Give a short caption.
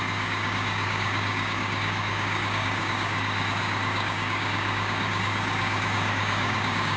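Fire engine running steadily, a constant low drone from its engine.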